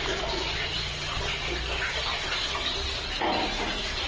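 Water boiling and bubbling steadily in a large aluminium cooking pot as whole spices are dropped in. About three seconds in comes one sharp metallic clank with a short ring.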